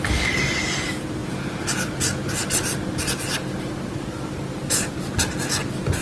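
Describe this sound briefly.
A pen writing on lined notebook paper, faint quick scratches of short strokes as numbers and symbols are written.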